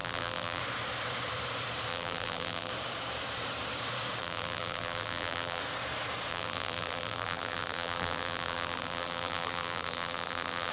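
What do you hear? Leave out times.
American Sanders Epoch hybrid floor buffer sanding a cupped hickory floor panel with a multi-head sanding plate and 40-grit abrasive.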